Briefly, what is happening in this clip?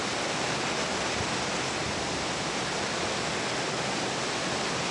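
Heavy rain falling steadily, an even, dense hiss with no let-up.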